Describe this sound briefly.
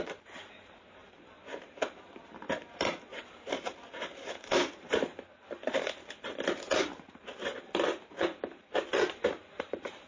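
Scissor blades scraping and cutting along the packing tape of a cardboard shipping box, in irregular runs of quick, sharp scratchy clicks.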